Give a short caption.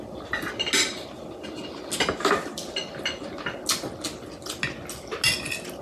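Eating utensils clicking and clinking against clam and oyster shells and dishes: scattered light taps.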